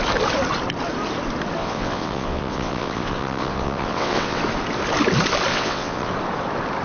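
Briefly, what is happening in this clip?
Shallow river current rushing steadily over stones.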